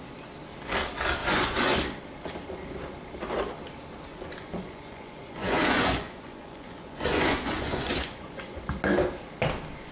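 Several short bursts of scraping and rubbing, each lasting about half a second to a second, with a sharp knock near the end.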